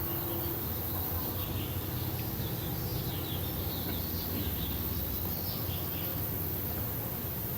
Soundscapes > Nature
Corfu - Quiet Morning, Corfu Village
village, rural, corfu, calm